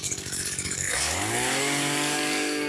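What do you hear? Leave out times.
Maruyama BIGU KC2300B brush cutter's 23cc engine idling unevenly.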